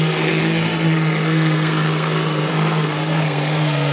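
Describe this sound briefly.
Diesel engine of a black Case IH Magnum 4500 kg Supersport pulling tractor running at full power under load while hauling the weight sled.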